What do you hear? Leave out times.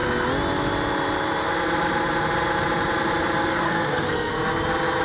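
Whine of a small electric RC aircraft's motor and propeller, picked up by its onboard camera.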